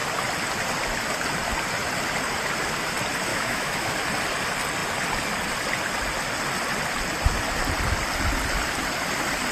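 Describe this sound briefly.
Shallow mountain stream running over stones, a steady rushing of water.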